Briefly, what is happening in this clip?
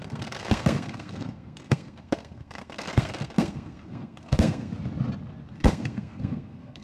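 Professional 1.3G fireworks display firing.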